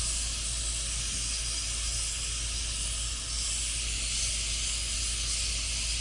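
Afghan kazan pressure cooker hissing steadily as steam vents from its lid valve: the cooker is up to pressure over the coals. A low steady hum sits underneath.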